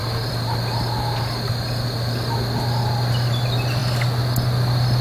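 Steady high-pitched trilling of insects, such as crickets, over a steady low hum.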